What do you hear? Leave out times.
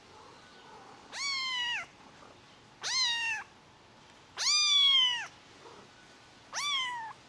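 Highland Lynx kitten meowing over and over.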